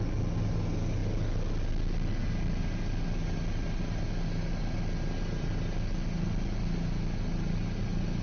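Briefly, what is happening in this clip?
Helicopter engine and rotor noise heard from inside the cabin in flight: a loud, steady drone with a strong low hum.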